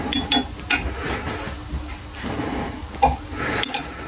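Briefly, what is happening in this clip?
Steel ring spanner clinking on a bolt head several times as it is turned and refitted. The bolt is being tightened through a bridging plate to draw out a seized camshaft-sprocket drive pin.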